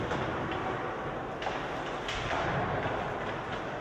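Ice hockey play: a steady scraping rumble of skates on the ice, broken by a few sharp clacks of sticks and puck, three of them close together in the middle.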